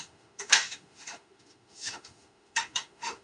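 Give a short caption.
Irregular clicks and taps of hands hooking up a drive cable to a computer's connectors, the sharpest clicks now and then as a connector is pushed or seated.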